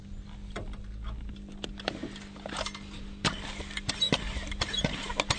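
Clicks and knocks of a Goodyear foot pump's hose being fitted to the valve of a small pneumatic jockey-wheel tyre and the pump being handled. The clicks start about one and a half seconds in and grow denser towards the end, as the first strokes of the foot pump begin.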